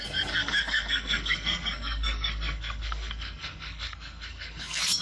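A rapid, chattering trill of many quick pulses that fades away over about three seconds, over a low rumble, then a short whoosh near the end.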